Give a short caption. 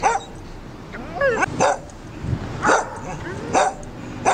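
Dogs barking in rapid, repeated short barks, with recurring stretches of higher, wavering yelps and whines mixed in.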